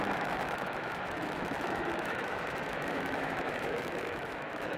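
Audience applauding in a hall. The applause starts suddenly and slowly dies down.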